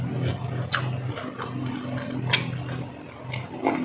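Small clicks and ticks of a ceramic mug being handled and of quiet chewing, a few separate sharp ticks over a low, steady hum that breaks off now and then.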